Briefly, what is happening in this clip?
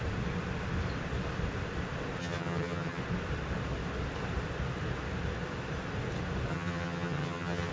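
Steady low rumble of a moving passenger train heard from inside an Amfleet I coach: wheels running on the rails, with no clear breaks or rhythm.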